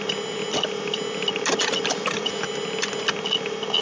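Computer keyboard keys clicking irregularly during typing, over a steady electrical hum.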